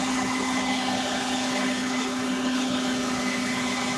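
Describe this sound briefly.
Radio-controlled Hirobo JetRanger model helicopter hovering: its engine and rotor give a steady, even-pitched whine that holds the same note.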